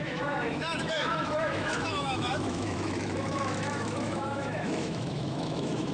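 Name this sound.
voices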